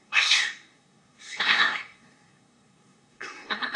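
High-pitched squeals from a person's voice: a short one that rises and falls in pitch about half a second in, a second just before two seconds, then lower voice sounds near the end.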